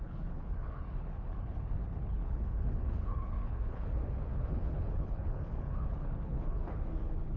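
Steady low rumble of a car driving: engine and tyre road noise, with a few faint, short, high chirps over it.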